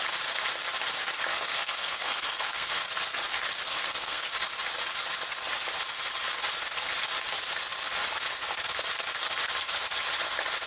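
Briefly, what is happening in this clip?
Unsmoked back bacon rashers sizzling in a carbon steel frying pan: a steady hiss dotted with fine spitting crackles.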